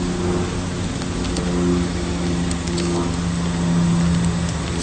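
A steady low mechanical or electrical hum, with faint small clicks and rustles of wires and heat-shrink tubing being handled.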